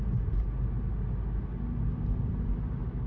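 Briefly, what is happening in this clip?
Car on the move: steady low rumble of road and engine noise, with a few faint clicks.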